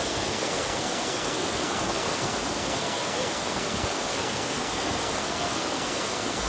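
Waterfall in full monsoon flow: a steady rush of water pouring over rock into a pool.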